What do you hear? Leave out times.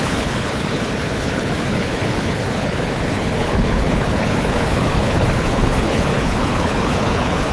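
Heavy sea waves breaking against a concrete sea wall and washing across a flooded promenade: a continuous, dense rush of surf.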